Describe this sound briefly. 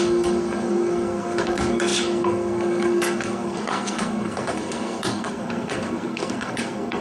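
Kittens clawing and batting at a hanging paper banner and scrabbling on a wooden floor: irregular light clicks, taps and paper scratches.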